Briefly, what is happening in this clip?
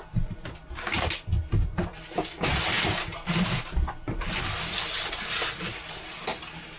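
Fabric curtains rustling and crumpling, with clicks from the curtain slides and track as the curtains are pulled out of their rails.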